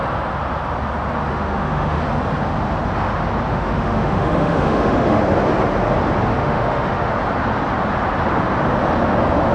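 Motorway traffic going past close by: heavy lorries and cars, a steady mix of tyre noise and diesel engines, a little louder around the middle and again near the end as lorries pass near.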